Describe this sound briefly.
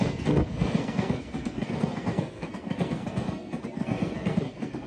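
V-set double-deck electric train passing close along the platform.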